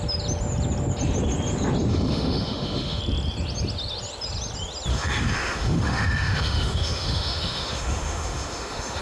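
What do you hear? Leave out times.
Rural outdoor ambience: small birds chirping in short repeated trills, over a low uneven rumble.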